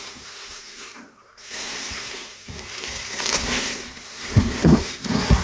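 Bubble wrap rustling and crinkling as a stainless steel exhaust pipe is handled in its packing box, with a few low thumps about four and a half seconds in.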